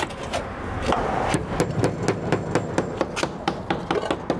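Hammer nailing a concrete S-shaped roof tile down: a few scattered taps, then a steady run of quick blows, about four a second, from just under one and a half seconds in.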